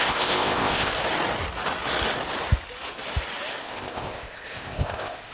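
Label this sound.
skis on snow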